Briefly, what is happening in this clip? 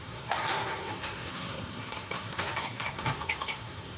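Yakisoba noodles and batter pancakes sizzling on a steel teppan griddle, with frequent light clicks and taps of a metal spoon and spatulas against the hot plate.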